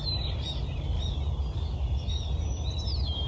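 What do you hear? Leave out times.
Outdoor ambience: small birds chirping repeatedly over a steady low rumble.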